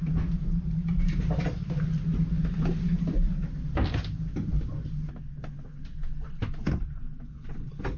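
Irregular knocks and clunks inside an aluminium catamaran's hull, with one loud bang about three and a half seconds in, over a steady low rumble. The boat is rolling at a rough, wind-exposed anchorage.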